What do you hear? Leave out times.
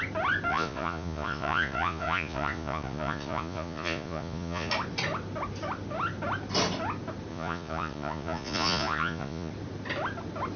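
Guinea pig wheeking.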